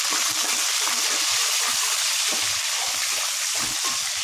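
Shallots, garlic, curry leaves and green chillies sizzling in hot sunflower oil in a steel pot, stirred with a steel ladle. The sizzle is strong and steady and eases a little over the seconds.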